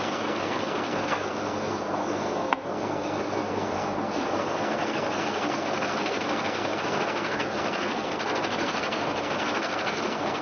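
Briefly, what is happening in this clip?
A machine running steadily, a dense, even mechanical noise with a faint low hum.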